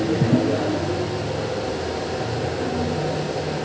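A steady whir of a fan, with a couple of faint, brief tones over it.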